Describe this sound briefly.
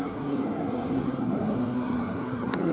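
Steady outdoor background hiss.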